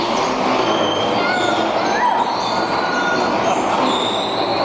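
Bumper cars running on the rink: a steady din with short high squeals scattered through it.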